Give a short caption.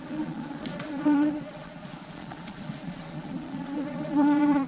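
A flying insect buzzing close to the microphone, its wavering hum coming and going in about five short passes.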